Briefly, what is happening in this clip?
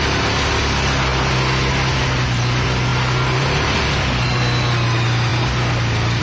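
Off-road side-by-side engine running under way.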